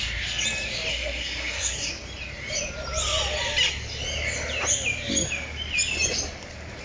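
A flock of small caged birds chirping and twittering in an aviary, many quick short chirps overlapping throughout, with a lower wavering call about two and a half seconds in.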